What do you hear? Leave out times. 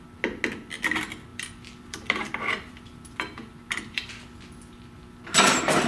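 Pliers and steel brake shoe retainer clips clicking and clinking against a drum brake's shoes and backing plate as the retainers are undone, in irregular light metallic taps.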